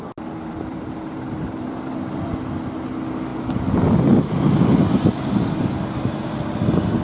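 Outdoor car-park ambience: a vehicle engine running steadily with a low, even hum. A louder low rumble swells for a second or so around the middle.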